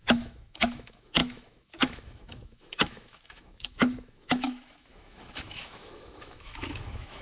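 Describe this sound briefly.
Blade chopping into wood.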